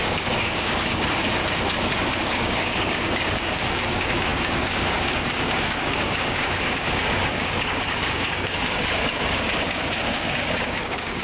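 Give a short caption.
Paddy thresher running under load as rice sheaves are fed into its drum. It makes a loud, steady mechanical din over a constant low hum.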